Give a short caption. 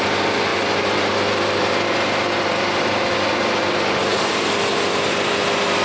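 Portable band sawmill running steadily, its motor and band blade sawing a poplar log as the head travels along it.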